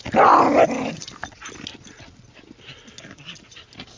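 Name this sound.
dog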